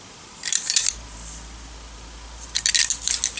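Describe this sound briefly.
Scattered light clicks and knocks of a small wooden toy car being turned over and handled in the fingers, in a few short clusters.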